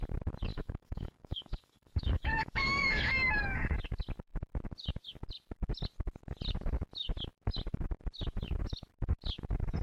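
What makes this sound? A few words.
rooster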